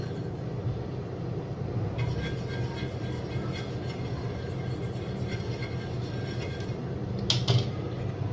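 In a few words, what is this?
metal plates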